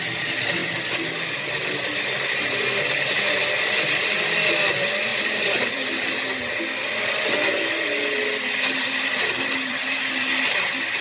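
Countertop blender switched on suddenly and running steadily at speed, puréeing a thick huancaína sauce of yellow chili peppers, cheese, milk and oil.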